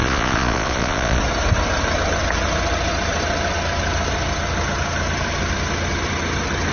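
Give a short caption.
Renault Trafic 1.6 dCi four-cylinder diesel engine idling steadily.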